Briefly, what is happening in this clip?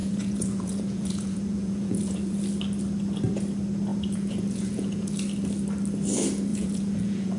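A person eating biryani by hand: chewing, wet mouth smacks and the squish of fingers mixing rice on the plate. A steady low hum runs underneath.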